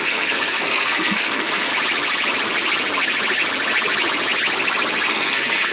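DJ sound system played at very high volume, heard as a harsh, steady buzzing roar that overloads the phone's microphone, with no clear beat.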